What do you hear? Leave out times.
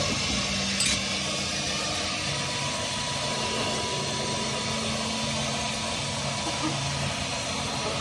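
An engine running steadily with a hiss, and a few sharp metallic clicks.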